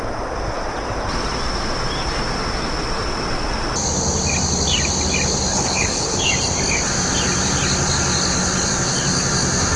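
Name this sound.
insects, knife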